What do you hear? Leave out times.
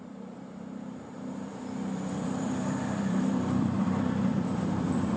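Bombardier Voyager diesel multiple unit approaching and passing. The drone of its underfloor diesel engines grows steadily louder as it nears.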